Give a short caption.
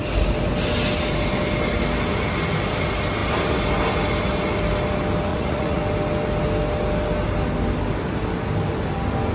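A Tangara double-deck electric train standing at an underground platform with its doors open, its onboard equipment humming steadily with one held tone.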